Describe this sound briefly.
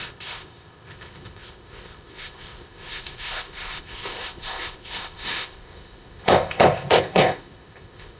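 A wide paintbrush stroking back and forth over the wet coat on a tabletop: a run of soft, quick swishes.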